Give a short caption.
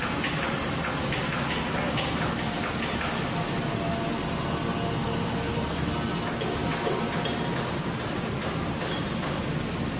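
Large rubber-tipped airlock rotor being pushed round by hand, with scraping and clicking as it turns, over steady machine-shop noise.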